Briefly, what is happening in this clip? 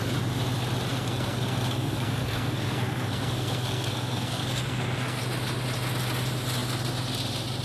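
Groundnut thresher running steadily, driven by a tractor, with the machine's constant noise over a low engine hum.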